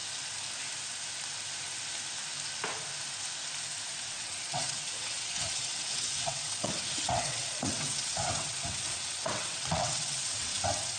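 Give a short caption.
Prawns frying with onions in oil in a non-stick pan, a steady sizzle.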